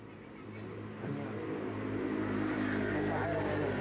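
A motor vehicle's engine running with a steady hum that grows louder over about three seconds, then eases slightly near the end.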